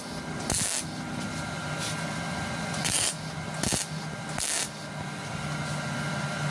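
Wire-feed MIG welder laying short tack welds on steel bar: five brief bursts of arc crackle, each well under half a second, with pauses between.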